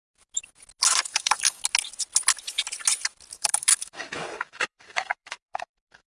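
Light clicks and taps of small particleboard strips being handled and set against each other on a table saw's metal top, then a brief scratchy stroke of a pencil marking the wood about three and a half seconds in, followed by a few faint taps.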